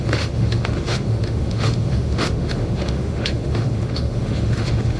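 Close-up chewing of a mouthful of bagel sandwich with lox, cream cheese, red onion and lettuce: irregular crunches and mouth clicks over a steady low hum.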